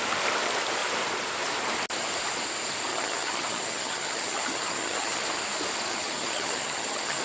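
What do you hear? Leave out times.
Running water, a steady even rush like a stream.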